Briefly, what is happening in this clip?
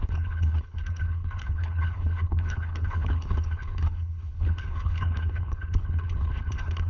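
Mountain bike riding down a dirt singletrack: heavy wind rumble on the microphone over tyres rolling on dirt and stones, with sharp clicks and rattles from the bike over bumps.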